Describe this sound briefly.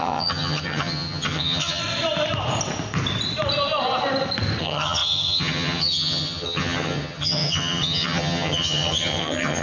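Live basketball game sound in a large gym: a basketball bouncing on the hardwood court, mixed with indistinct shouts and calls from players. The hall gives it an echo.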